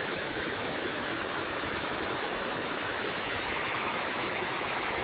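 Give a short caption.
Floodwater of a river in major flood rushing past and under a bridge: a steady, even rush of water with no distinct splashes.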